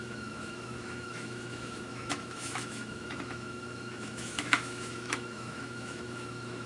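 Handling noise from a plastic dual-sport motorcycle helmet being turned over in the hands: a few light clicks and taps of the shell and peak, the loudest a little after four seconds in, over a steady hum.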